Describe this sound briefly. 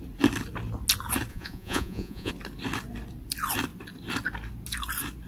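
Close-up crunching of carbonated ice being bitten and chewed: many sharp, irregular cracks.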